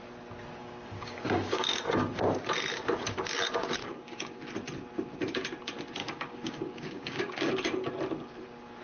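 Ratchet with a 9/16 socket working the pulley bolt off a Tecumseh engine's crankshaft. About one and a half seconds in come sharp metal knocks and clanks of the tools on the shaft, the loudest about two and a half seconds in. Then rapid ratchet clicking goes on as the bolt is turned out.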